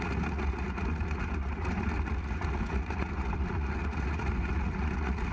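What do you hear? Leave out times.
Onboard sound of a 360 sprint car's V8 engine running at a steady, even pitch, heard from a camera mounted on the car, with other sprint cars' engines mixed in.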